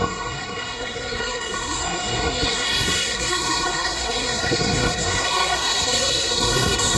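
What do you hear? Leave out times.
Emergency vehicle's two-tone siren, switching steadily back and forth between a high and a low pitch and growing louder as it approaches.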